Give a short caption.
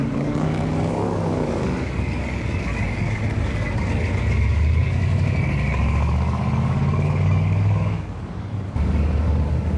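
Classic American cars driving slowly past one after another, among them a Pontiac Trans Am, a 1962 Chevrolet Impala and a Ford Model A-style hot rod coupe, their exhausts running loud.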